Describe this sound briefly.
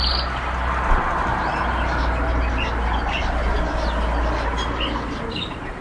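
Caged canaries chirping in short, scattered calls.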